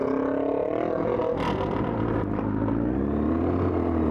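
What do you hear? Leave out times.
A 1999 Kawasaki ZX-9R Ninja's inline-four engine accelerating away.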